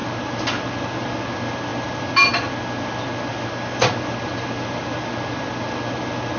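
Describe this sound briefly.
Steady electrical hum with a thin, high, steady whine from a running kitchen appliance.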